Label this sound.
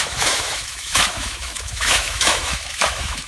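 water splashing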